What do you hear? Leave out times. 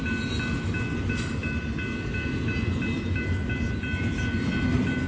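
Intermodal container train rolling past and fading away.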